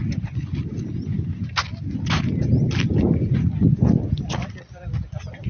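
Footsteps on sandy, stony ground, an irregular run of crunches and clicks, over a low wind rumble on the phone's microphone.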